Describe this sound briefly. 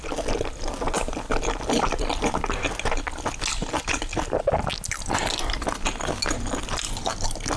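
A person eating large dumplings: a continuous run of wet chewing, biting and lip smacks, many small clicks close together.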